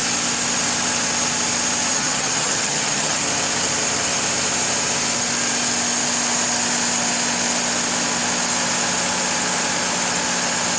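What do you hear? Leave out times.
Mitsubishi S12A2 V12 turbocharged diesel engine of a Kohler 760 kW generator set running steadily: a constant hum with a high hiss over it.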